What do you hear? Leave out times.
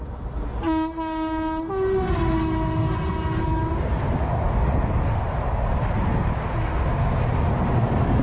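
Bengaluru Rajdhani Express overtaking a standing train at close range.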